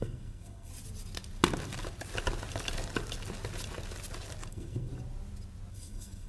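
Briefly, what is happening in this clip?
Reformed gym chalk crushed and crumbled between the fingers: a steady soft crunching and crumbling of chalk and powder, with a sharp snap now and then as a piece breaks.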